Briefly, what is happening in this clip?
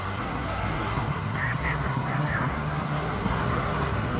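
A lorry's diesel engine running steadily.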